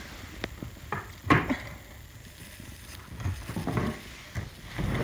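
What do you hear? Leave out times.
Handling and walking noise from a handheld phone: a few sharp knocks and thuds.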